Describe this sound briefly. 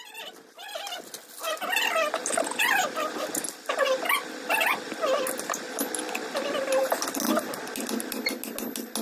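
Steel rotavator parts clinking and clicking as a bearing housing is worked down over a bearing on the shaft.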